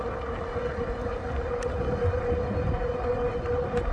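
A 750-watt e-bike motor whining at one steady pitch while riding, over a low rumble of tyres and wind.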